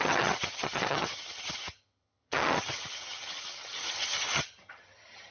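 Compressed air blasting in two bursts of about two seconds each, each cut off sharply, blowing sanded-off carbon-brush dust out of a cordless drill's armature commutator.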